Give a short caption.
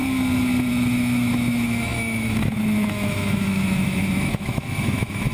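Yamaha R1 sport bike's inline-four engine under hard acceleration, recorded onboard with heavy wind rush.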